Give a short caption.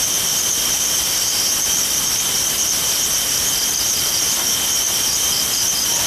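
Night insect chorus: crickets trilling steadily.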